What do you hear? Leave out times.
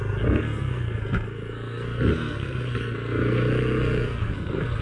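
Motorcycle engine.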